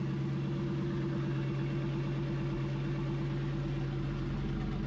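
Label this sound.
car engine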